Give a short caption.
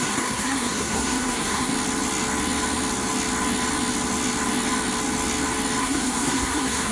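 Home-movie film projector running: a steady mechanical whir with a constant hum tone and hiss that does not change.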